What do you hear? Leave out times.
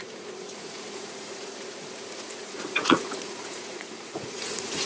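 Diced onions sizzling in hot olive oil in a stainless steel saucepan, with scattered pops and crackles.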